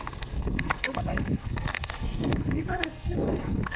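Short wordless voice sounds, with scattered clicks over a low rumble.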